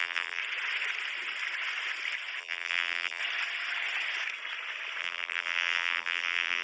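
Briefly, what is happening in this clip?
A dense crowd of hybrid mangur catfish splashing and thrashing at the surface of shallow pond water in a feeding frenzy as feed is thrown to them, a continuous, even churn of water.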